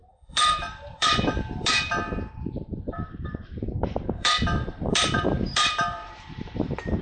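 A hammer striking steel on a truck steering knuckle as the kingpin is driven in. Two sets of three ringing metal blows come about two-thirds of a second apart, with lighter knocks between the sets.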